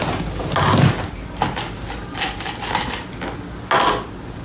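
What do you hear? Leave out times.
Mike and Ike candies clicking and clattering into a small glass jar and against a plastic cup as they are picked out and dropped in by hand. There are several short clinks.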